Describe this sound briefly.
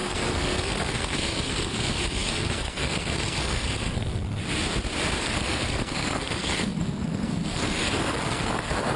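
Loud, steady wind rush on the microphone of a rider on a Suzuki GSX-R sport bike at speed. It almost covers the bike's own engine.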